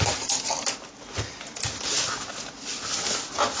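Scattered clicks and knocks of handling, loudest right at the start, as an analog multimeter and its test probe are set against a metal chassis on a workbench.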